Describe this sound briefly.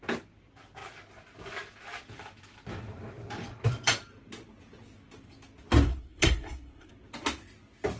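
Dishes and cutlery being loaded into a dishwasher's racks: a string of separate knocks, clinks and clatters.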